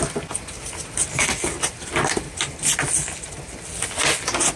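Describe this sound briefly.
Urethane foam rubber casting being peeled and pulled out of its mold by gloved hands: soft, irregular rustling and peeling with scattered light snaps.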